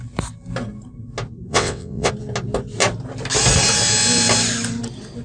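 A few sharp clicks, then a TOTAL cordless electric screwdriver runs for about a second and a half, turning a screw in the TV's backlight panel.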